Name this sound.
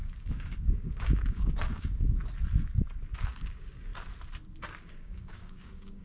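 footsteps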